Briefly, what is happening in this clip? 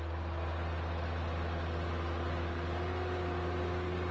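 Case IH Puma 140 tractor's six-cylinder diesel engine running steadily under load while pulling a disc harrow through the soil.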